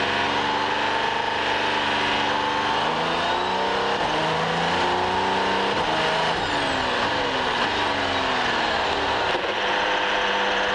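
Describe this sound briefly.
Audi R18 LMP1 race car's 4.0-litre V6 turbodiesel heard from inside the cockpit, its pitch climbing hard under acceleration and dropping on braking, again and again around the lap.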